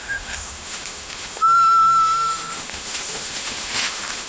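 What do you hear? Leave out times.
Single-note whistling.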